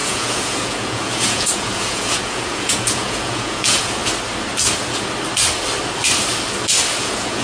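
Sharp snaps or knocks from a person working at ground covered with dry leaves and twigs: a few small ones, then about five stronger ones a little under a second apart, the last the loudest, over a steady background hiss.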